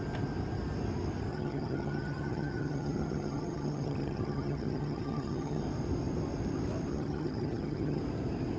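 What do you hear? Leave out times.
Steady low rumble of a Boeing 737-800's jet engines at low power, heard from far off as the airliner rolls slowly along the runway.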